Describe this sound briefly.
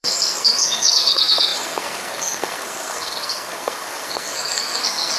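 A small songbird singing high, rapid trills and twittering phrases in several bursts over a faint steady hiss.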